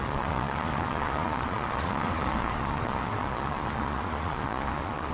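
Steady rain falling on a city street, an even hiss with a few faint drip ticks, over a low rumble of traffic.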